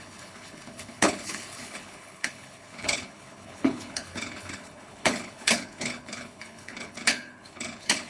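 Steel slotted spoon stirring whole potatoes in gravy in a stainless steel pot, knocking and scraping against the pot about ten times at an uneven pace, over the low sizzle of the simmering gravy.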